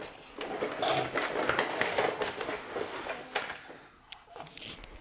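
Plastic push-along baby walker rattling and clattering as it is pushed over a wooden floor, with a few sharp knocks.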